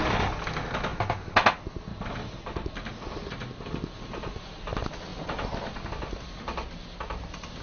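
Whiteboard eraser rubbing across a whiteboard in uneven strokes, with knocks and rustling from someone shifting in a swivel chair; a sharp knock about one and a half seconds in.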